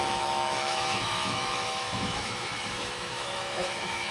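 Electric dog grooming clippers running steadily while trimming a Bichon Frise's coat.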